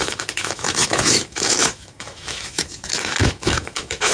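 Paper wrapper of a Topps sticker pack being torn open and crinkled in several short ripping bursts as the stickers are pulled out.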